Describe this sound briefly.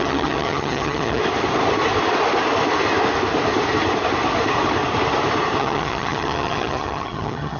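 Indian Railways WDG-4 diesel locomotive sounding its horn as it passes, the note dropping in pitch as it goes by.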